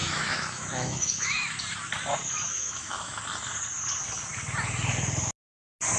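Steady high-pitched chorus of evening insects, with a few short chirps over it. The sound cuts out completely for about half a second near the end.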